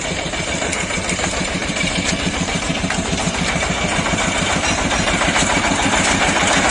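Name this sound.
engine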